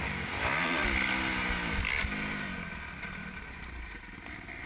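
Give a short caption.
Motocross dirt bike engine revving hard and easing off again and again.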